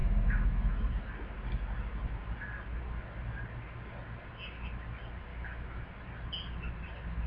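Steady low room rumble from a webcam microphone, with a few faint, thin snatches of the caller's voice leaking from a cell phone's earpiece.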